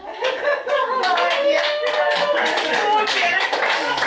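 A small group of people applauding by hand, with voices over the clapping. The clapping starts about a second in and carries on dense and irregular.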